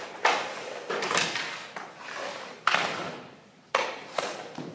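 Hockey drill on the ice: about five sharp hits and knocks, roughly a second apart, as sticks, puck and skates strike, each followed by a short scraping tail that echoes in the rink.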